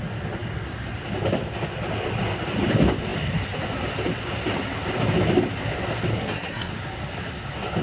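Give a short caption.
Haruka airport express train heard from inside the passenger car while running at speed: a steady rumble of wheels on rail, with several brief louder surges.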